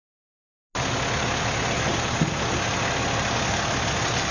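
Silence, then from about a second in a fire engine's engine running steadily, a loud, even mechanical noise, with a small click about two and a half seconds in.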